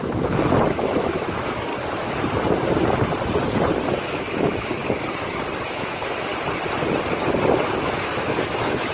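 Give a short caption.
Car tyres swishing and splashing through shallow street floodwater, with wind buffeting the microphone.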